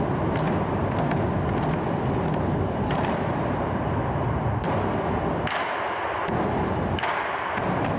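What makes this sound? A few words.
drum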